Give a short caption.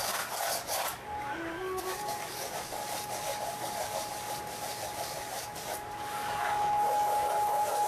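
Pencil scratching on drawing paper.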